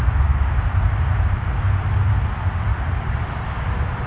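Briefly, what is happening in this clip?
A steady low rumble.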